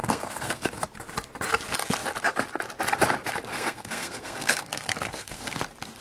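Foil Pokémon booster pack wrappers crinkling and rustling as a stack of packs is handled and arranged in its cardboard display box, with many small irregular crackles.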